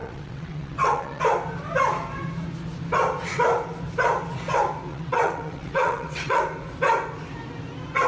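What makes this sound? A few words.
dog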